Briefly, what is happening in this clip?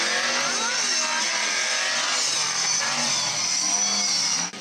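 Off-road buggy's engine revving hard, its pitch rising and falling again and again as it drives across a dirt course.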